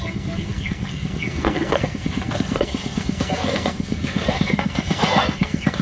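Dry semolina and flour poured in a stream from a bag into sugar syrup in a large iron karahi, a soft pouring hiss. Under it runs a steady low hum that turns into a fast, even pulsing partway through.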